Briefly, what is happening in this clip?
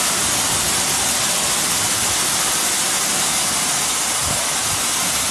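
Ryko SoftGloss Maxx 3 automatic car wash spraying water over a car, a steady loud hiss.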